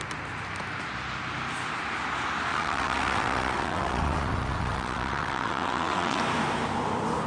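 Road traffic: a passing car's tyre noise swells and then fades about three-quarters of the way through, with a brief low rumble near the middle.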